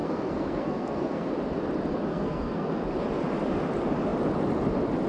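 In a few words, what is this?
ocean surf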